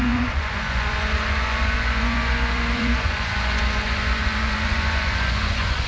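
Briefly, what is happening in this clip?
Race car engine heard from a camera on the car's bodywork, accelerating hard down a straight.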